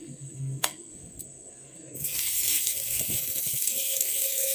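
Stick (MMA) welding arc from an iNGCO inverter welder: after a quiet start with a single click, the arc strikes about two seconds in and goes on with a steady, loud crackling sizzle.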